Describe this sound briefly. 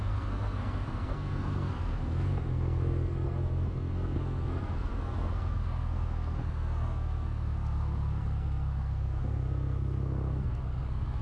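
BMW R nineT's 1170 cc air/oil-cooled boxer twin running on the road, the engine note climbing in pitch several times as the bike accelerates.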